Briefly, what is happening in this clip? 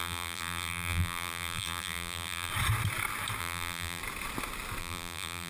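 Snowboard binding ratchet straps being worked and tightened, giving scattered short clicks, with a few dull thumps of handling against the chest-mounted camera, over steady background noise.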